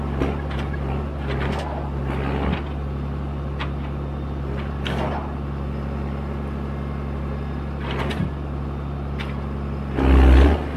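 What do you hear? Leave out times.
John Deere 1410D forwarder's 6.8-litre diesel engine, the older, louder pre-Eco3 version, running steadily at working speed. Heavy thuds and knocks break in at intervals.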